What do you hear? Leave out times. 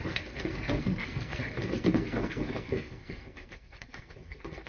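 German Shepherd–Boxer mix puppies, four and a half weeks old, play-fighting: small growls and grunts mixed with paws pattering and scrabbling on a wooden deck.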